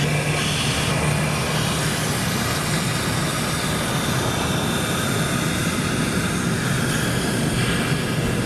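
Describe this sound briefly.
Loud, steady mechanical running noise.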